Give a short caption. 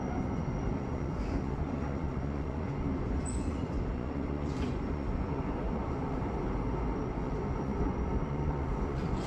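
Historic electric tram running on rails: a steady, loud rumble of wheels and running gear with a steady hum, and a few short clicks along the way.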